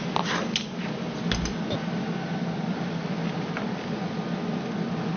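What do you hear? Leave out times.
Steady low mechanical hum, like a running shop fan.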